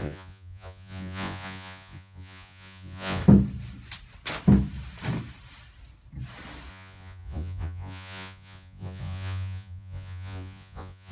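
Plastic bubble wrap rustling and crinkling as it is pulled by hand off a large packaged panel, with a few sharp knocks, the loudest about three seconds in.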